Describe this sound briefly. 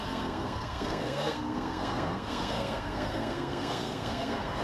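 Motocross dirt bike engine heard on board, revving hard and easing off over and over as the rider throttles through jumps and corners, its pitch rising and falling with each gear and throttle change.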